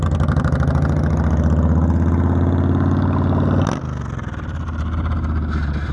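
Motorcycle engine running with an even, pulsing beat, its pitch creeping slowly upward. About four seconds in, the sound drops sharply with a click, and a quieter engine sound carries on.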